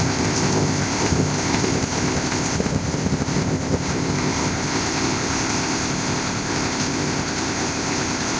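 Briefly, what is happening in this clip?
New Holland combine harvester running steadily under load, its engine and threshing machinery making one dense, continuous sound while it works the wheat.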